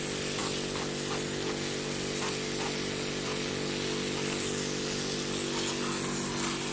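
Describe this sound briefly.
Pressure washer running steadily, its motor hum under the hiss of the high-pressure water jet spraying onto clay roof tiles.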